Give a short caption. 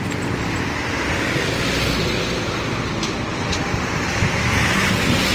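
Road traffic at a junction: cars and a truck running past close by, with wind on the microphone.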